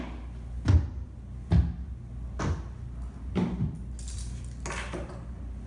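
Slow, heavy footsteps: five evenly spaced steps a little under a second apart, over a low steady hum, followed by a brief rustle.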